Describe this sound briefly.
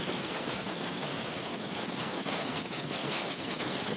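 Compressed-air blow gun hissing loudly as it blasts dust out of a car AC blower motor's squirrel-cage fan.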